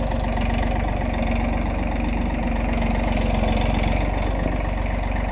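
Engine of a John Deere compact tractor with front loader, running steadily as the tractor moves.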